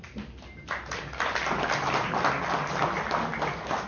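Audience clapping. It starts about a second in and goes on steadily.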